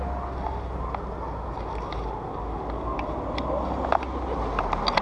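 Steady low outdoor background rumble, with a handful of sharp clicks from about three and a half seconds in.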